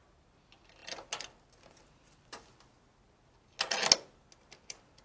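Hand tools clicking and rasping on the metal bolts of a CB antenna mount as they are tightened. There are short scattered bursts, the loudest about three and a half seconds in, then a run of small clicks near the end.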